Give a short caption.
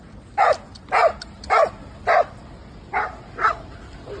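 A dog barking during rough play.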